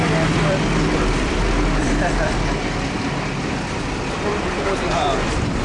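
Large diesel truck engine running close by, a steady low drone that eases off a little a few seconds in, with faint voices in the background.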